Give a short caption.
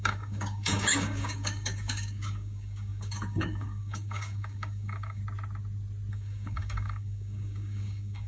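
Cockatiel giving short squeaky chirps.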